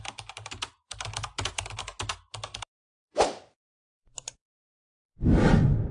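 Rapid computer keyboard typing clicks for about three seconds, then a short swish, a brief click, and a louder rushing swoosh near the end.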